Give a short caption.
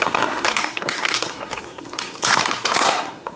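Crinkling and rustling of a stand-up pouch of collagen powder being handled, in irregular bursts, with small spoon and cup handling noises in between.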